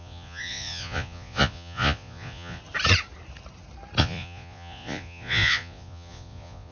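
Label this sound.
monkey eating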